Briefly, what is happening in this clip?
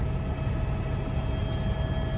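Helicopter in flight, heard from inside the cabin: a steady, loud low rumble of engine and rotor with a steady high-pitched whine over it.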